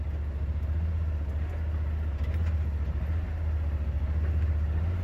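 Yamaha RMAX 1000 side-by-side heard from inside the cab: its parallel-twin engine holds a steady low drone while engine braking down a steep hill in high range at about 4 mph, with no brake applied.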